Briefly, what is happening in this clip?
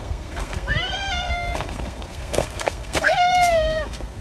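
Brown tabby cat meowing.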